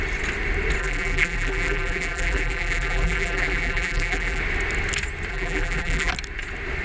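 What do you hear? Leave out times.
Camera chattering as it taps against the Jeep's front windshield: a rapid, irregular rattle of small clicks over the steady rumble of the Jeep driving over a rough, rocky floor, with one louder knock late on.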